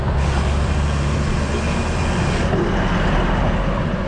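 Road traffic: a motor vehicle's engine running close by with a steady low hum, and a hiss that comes in about half a second in and cuts off sharply after about two seconds.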